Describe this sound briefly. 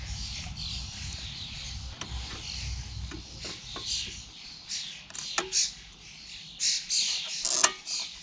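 Hand-work noises of a plastic cable tie being fitted to hold back a lawnmower's dead man's handle.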